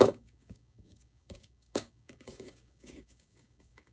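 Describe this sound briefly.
Hands handling a fabric ribbon bow.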